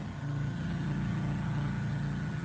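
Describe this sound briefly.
Bitimec single-brush power wash machine running with a steady, pitched mechanical hum as its brush works along the side of a motorhome.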